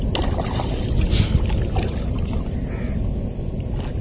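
Water sloshing and lapping as a nylon cast net is drawn in through shallow water, with a couple of small splashes.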